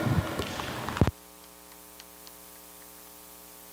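The public-address microphone is switched off about a second in. A short thump, and the fading arena sound cuts off to near silence with only a faint steady hum left.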